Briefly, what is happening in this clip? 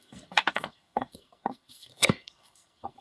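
Kitchen knife cutting broccoli, carrots and cauliflower on a wooden cutting board: irregular sharp knocks of the blade meeting the board, some coming in quick runs.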